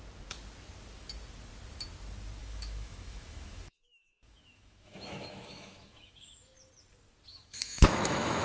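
A few faint ticks, then a handheld gas torch lights with a sharp click near the end and burns with a steady hiss.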